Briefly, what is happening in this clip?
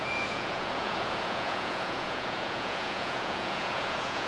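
Jet airliner engine noise from a United Airlines Boeing 787-10 landing and rolling out on the runway.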